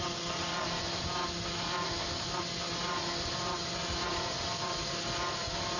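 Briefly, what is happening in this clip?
CNC router spindle turning a thread mill that cuts M6×1 threads into an aluminium plate: a steady whine of several tones over a constant hiss.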